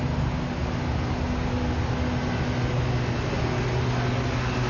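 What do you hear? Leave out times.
A diesel passenger train standing at the platform, running steadily: a constant low hum over a deep rumble.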